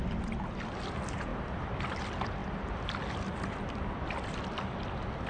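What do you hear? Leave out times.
Kayak paddle strokes on calm water: blades dipping and dripping in a quick, uneven run of small splashes.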